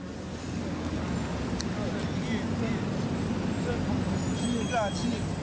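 Street ambience: a steady rumble of traffic that fades in at the start, with faint voices in the background.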